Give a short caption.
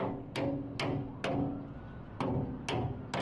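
Hammer blows on the Datsun 280ZX's sheet-steel rear fender lip, bending up the slashed tabs.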